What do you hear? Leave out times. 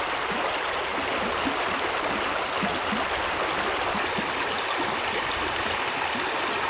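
Steady rushing of a flowing stream.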